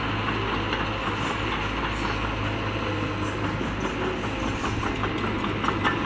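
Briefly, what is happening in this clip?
Small crawler bulldozer working dirt: its diesel engine runs with a steady drone under a continuous rhythmic clatter of the steel tracks.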